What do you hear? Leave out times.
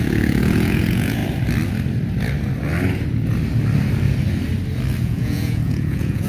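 Several motocross bikes racing around a dirt track, their engines revving up and down as they pass.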